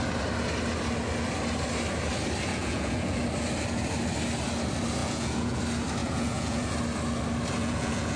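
Zmaj 170 combine harvester working through soybeans: the engine and threshing machinery run loudly and steadily, with a constant hum under a dense mechanical rush.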